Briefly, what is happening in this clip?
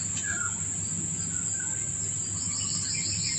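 Outdoor insect drone, a steady high-pitched hum.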